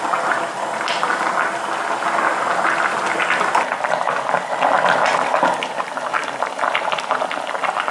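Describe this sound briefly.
Gochujang stew boiling hard in a stainless steel pot.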